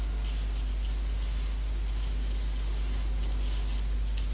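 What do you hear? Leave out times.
Stylus scratching across a graphics tablet in short, irregular sketching strokes, over a steady low electrical hum.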